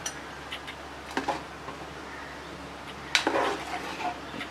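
A metal ladle stirring thick curry in a metal cooking pot, knocking and scraping against the pot's side in a handful of separate clinks. The loudest clink comes about three seconds in.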